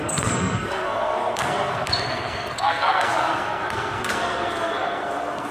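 Basketball hitting the rim and bouncing on a hardwood gym floor: a loud thud about half a second in, then a few lighter knocks, echoing in the large hall, with voices in the background.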